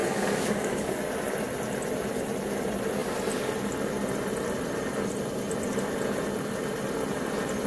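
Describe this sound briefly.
Water-cooled Stirling engine running steadily at speed on its propane burner, turning its small DC generator: an even hiss and whir with a faint steady hum.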